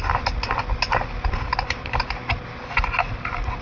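A run of short, irregular light clicks and taps, several a second, with no steady rhythm.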